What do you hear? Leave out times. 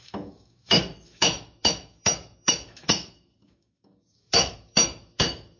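Claw hammer striking a steel chisel held against a brick wall, chipping out a hole: sharp, ringing metal-on-metal blows.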